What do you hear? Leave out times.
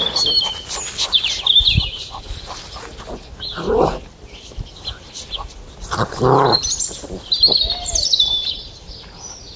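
Staffordshire bull terrier puppy and schipperke play-fighting, giving a couple of short dog vocalisations.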